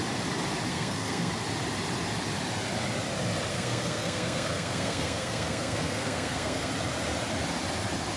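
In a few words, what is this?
waterfall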